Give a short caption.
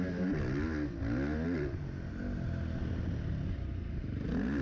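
Racing quad ATV engine on a motocross track, revving up and down as the throttle is worked through the corners.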